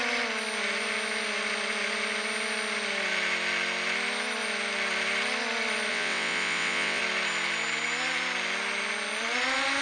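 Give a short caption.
SRD 260 quadcopter's brushless motors and propellers whining, heard from a camera mounted on the drone. The pitch rises and falls continually with the throttle.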